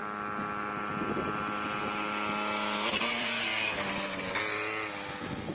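50cc pocket bike engine running at steady high revs as the bike comes by, its pitch stepping up about three seconds in as the nitrous is hit, then dying away near the end.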